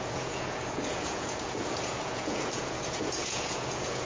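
Footsteps on a hard floor in a large, echoing room, a few sharp heel clicks a second, loudest near the end as the walker passes close.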